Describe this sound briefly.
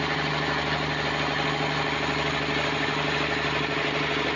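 Engine of a band sawmill running steadily while the blade cuts through a trembesi (rain tree) log, with a hiss of sawing over the engine hum.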